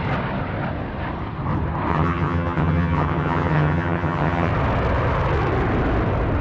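Loud jet noise from an F-35 Lightning II's single Pratt & Whitney F135 afterburning turbofan as it flies over. It dips a little, then swells about two seconds in and holds steady.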